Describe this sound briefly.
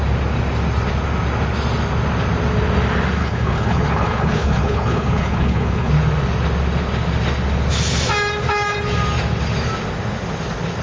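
NYC subway cars rolling slowly through a rail yard with a steady low rumble.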